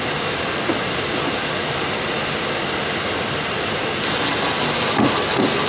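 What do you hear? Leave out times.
A few sharp knocks of hardware and hand tools handled on the wooden frame.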